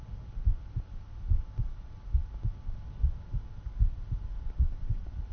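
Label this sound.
camera handling noise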